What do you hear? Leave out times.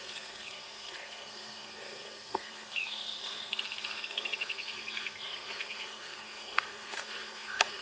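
Bush ambience of small birds chirping, with short falling calls and quick trills, over a faint steady low hum.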